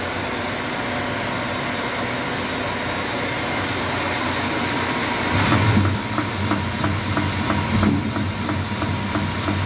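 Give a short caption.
Seydelmann K120 bowl cutter running empty, its stainless bowl turning.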